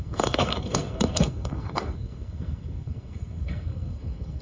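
A burst of crunching and rustling close to the microphone for about two seconds, from movement and handling right by it. After that only a faint, thin, high steady tone is left.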